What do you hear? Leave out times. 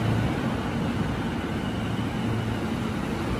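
JR East E233-series electric commuter train running past along a station platform: a steady rumble of wheels on the rails.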